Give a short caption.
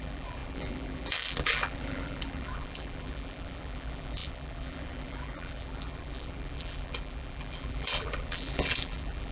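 Small metal parts of an American Lock 1100 series padlock clicking and clinking as the lock cylinder is put back together by hand. Faint ticks throughout.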